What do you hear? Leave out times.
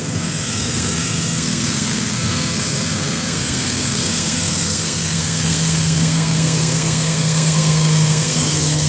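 Compressed-air paint spray gun hissing steadily while spraying paint, with a low hum underneath that shifts in pitch now and then.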